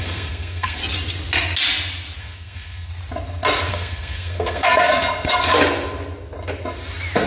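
Metal spatula stirring and scraping chicken pieces in a non-stick kadhai over a light sizzle, then a stainless steel plate set on the pan as a lid, clattering and ringing for about a second around the middle. A steady low hum runs underneath.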